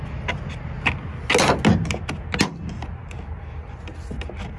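Steel snap ring being worked around into the groove of a plastic PTO shaft guard collar with a flat screwdriver: irregular sharp clicks and scrapes, loudest about one and a half seconds in and again a second later, over a low steady hum.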